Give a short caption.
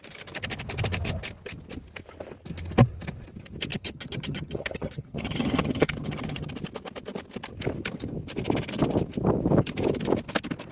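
Ratchet wrench tightening the skid plate's bolts from underneath the UTV: runs of rapid metallic clicking with pauses between, along with rattling and scraping of metal hardware.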